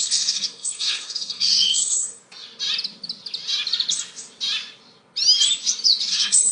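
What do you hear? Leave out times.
Oriental greenfinch (grey-capped greenfinch, Chloris sinica minor) singing: phrases of rapid twittering chirps and trills, broken by short pauses.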